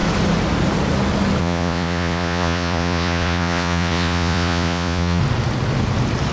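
Motor yacht engines running as the boats cruise past, a steady low drone under wind and water noise. The drone shifts to a lower pitch about two to three seconds in.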